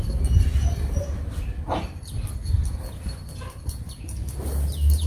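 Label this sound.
puppy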